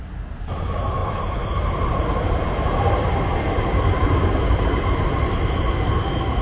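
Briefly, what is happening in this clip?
Singapore MRT train passing on the elevated viaduct overhead: a rumble of wheels on rail with a steady multi-tone whine.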